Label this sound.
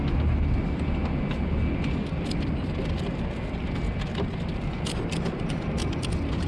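ratchet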